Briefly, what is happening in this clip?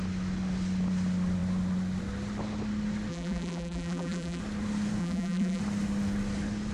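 Jet ski engine running steadily at trolling speed.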